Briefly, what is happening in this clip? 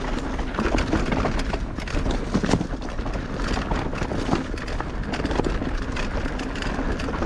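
Mountain bike tyres rolling fast over a leaf-covered dirt trail, with the bike rattling and knocking over bumps and a steady low rumble of wind on the microphone.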